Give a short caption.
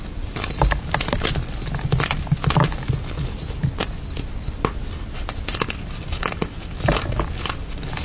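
Dry, hardened gym-chalk hearts being crushed: an irregular run of crisp crunches and crackles, with a few sharper snaps.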